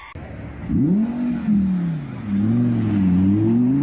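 Audi R8 engine revving hard. Starting about a second in, its pitch rises and falls several times as it accelerates.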